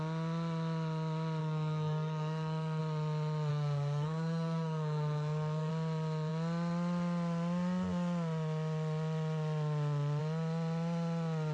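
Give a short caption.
Chainsaw running at high revs while cutting a log lengthwise along the grain, its pitch wavering as the chain loads and unloads in the wood.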